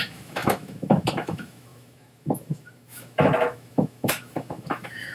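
Scattered light knocks and clicks of a person moving about a small room and handling objects, with a quiet lull about one and a half seconds in.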